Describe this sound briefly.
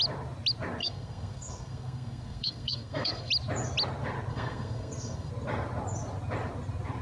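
Chicken chick peeping while it hatches from a cracked egg.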